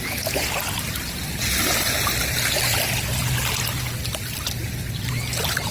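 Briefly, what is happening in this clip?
Small waves lapping and trickling in shallow river water, with scattered small splashes and a low steady rumble underneath.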